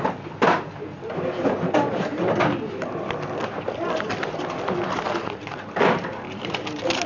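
Shop checkout: indistinct voices in the background, two sharp knocks about half a second in and a little after five and a half seconds in, and a short quick rattle of clicks near the end.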